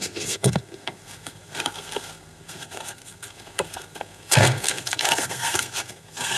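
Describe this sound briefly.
Hand tools and metal parts being handled in a car's engine bay: irregular metallic clicks, knocks and scrapes with quiet gaps between.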